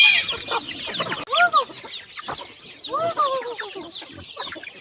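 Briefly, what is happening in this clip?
A flock of free-range chickens clucking, with half-grown chicks peeping high and constantly.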